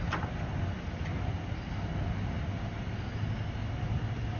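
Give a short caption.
GMC Sierra 3500 dually pickup's engine idling steadily.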